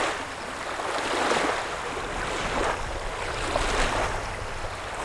Klebark Wielki, Jezioro jesienne - waves on a lake 'Klebarskie'
Waves on a lake in a windy day of autumn.